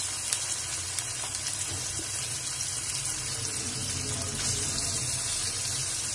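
Sliced onions and freshly added garlic paste sizzling in hot oil in a karahi: a steady frying hiss.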